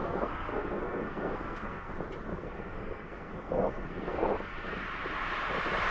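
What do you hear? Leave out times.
Honda Odyssey minivan approaching along the road, its tyre and road noise building steadily louder as it nears.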